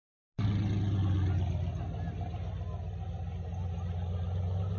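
Square-body GM pickup truck's engine running loud at steady, held revs, cutting in suddenly about half a second in.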